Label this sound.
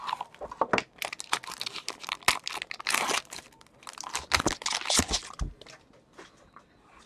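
card pack wrapper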